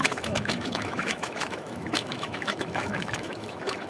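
Water splashing and dripping in quick little strokes as a rubber sluice mat is dipped and swished in a plastic gold pan full of water, rinsing the trapped concentrate out of the mat.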